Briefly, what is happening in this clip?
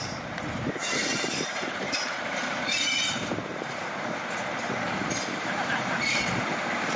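Class 47 diesel locomotive D1842 running into the platform.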